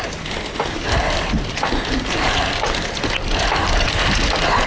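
Bicycle rolling over grass and dry leaves: scattered crackles and clicks from the tyres and the bike's rattling parts, over a low rumble of wind on the microphone.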